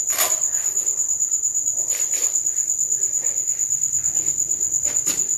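Cricket chirping: a steady high-pitched trill with a fast, even pulse. A few faint clicks and rustles from school shoes being handled and put on.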